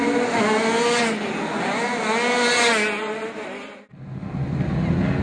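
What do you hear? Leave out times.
KZ2 shifter karts' 125 cc two-stroke engines racing past, their high-pitched engine note rising and falling as they rev, with several close pass-bys.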